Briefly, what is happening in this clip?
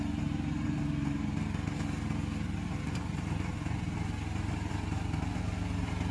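Petrol engine of a remote-controlled tracked slope mower running steadily as the mower cuts tall dry grass.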